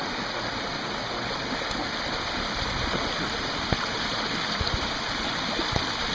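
Steady rushing of a mountain stream spilling down a small rock cascade.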